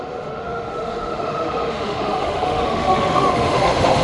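A BART Fleet of the Future train pulls into an underground station platform. Its running noise grows steadily louder as it nears, under a whine that slowly falls in pitch.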